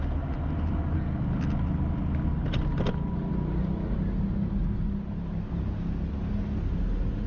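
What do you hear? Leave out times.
Steady low rumble of road traffic and moving vehicles.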